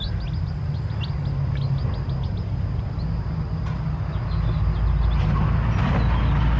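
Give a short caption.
Newly hatched chicks peeping.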